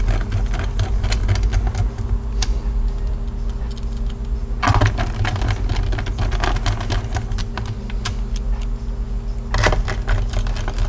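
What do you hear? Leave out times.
Small screws being driven into a laptop's plastic bottom cover with a hand screwdriver: a continuous run of light clicks and scrapes.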